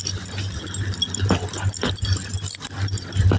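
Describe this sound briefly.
A person walking on dry sand.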